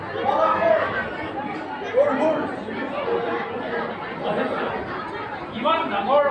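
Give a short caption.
Speech only: several voices talking, with short pauses.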